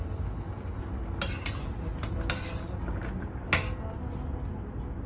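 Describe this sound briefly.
Metal spoon clinking and scraping against the side of a stainless steel saucepan while stirring.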